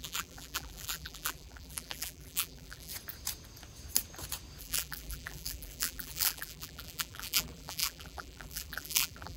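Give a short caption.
A cat licking a treat out of a small foil wrapper held in the fingers: faint, irregular licking clicks with light crinkles of the wrapper.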